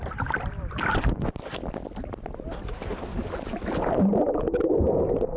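Sea water slapping and sloshing against a waterproof action camera held at the surface while swimming, with small splashes and crackles. Near the end the camera dips under and the sound turns muffled and dull.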